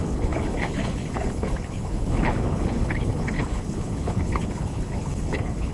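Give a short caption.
Steady wind noise buffeting the microphone aboard a small fishing boat, with scattered light knocks and clatter.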